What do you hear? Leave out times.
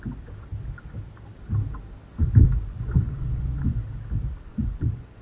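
Water slapping and knocking against a bass boat's hull, a run of irregular low thumps, with the low hum of the bow-mounted electric trolling motor coming and going.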